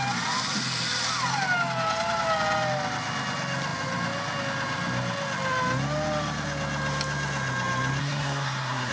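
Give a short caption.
Jeep Wrangler's 4.0-litre straight-six running with the revs rising and falling, over a winch whining under load with a pitch that wavers up and down as the cable hauls the Jeep up a steep bank.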